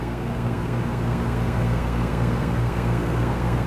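Steady room background noise: a low hum under an even hiss, with no distinct event.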